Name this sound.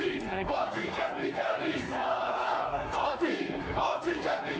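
crowd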